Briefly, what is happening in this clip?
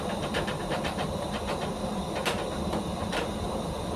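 Steady engine-room machinery noise, a constant hum and hiss, with a few faint scattered clicks of hand tools working on the fuel filter cover bolts.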